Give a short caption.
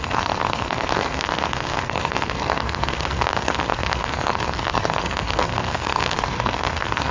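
Steady rain falling on a lake, with many close, sharp taps of raindrops hitting an umbrella sheltering the microphone.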